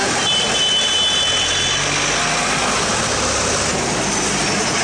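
Diesel engines of a line of tractors running as they drive slowly past, with a steady hiss of tyres and engine noise. A brief high tone sounds from about half a second to two seconds in.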